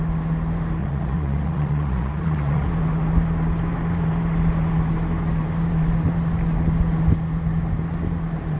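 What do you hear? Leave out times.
A small boat's motor running at a steady pace while the boat cruises, a constant low hum over the rush of water and wind.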